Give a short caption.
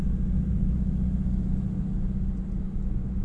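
A motor vehicle driving steadily along an open road.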